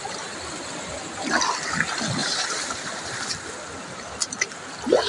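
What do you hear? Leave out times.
Shallow mountain stream flowing over rocks, a steady rushing of water.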